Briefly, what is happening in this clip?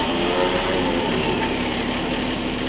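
The engine of an old military vehicle under restoration, running just after being started.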